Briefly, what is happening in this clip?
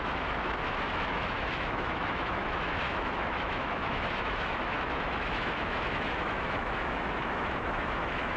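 Wind noise from riding a bicycle, rushing loudly and steadily over the camera's microphone with heavy low buffeting.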